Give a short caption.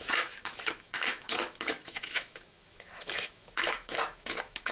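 Close-miked chewing and mouth sounds of someone eating crab from a wooden spoon.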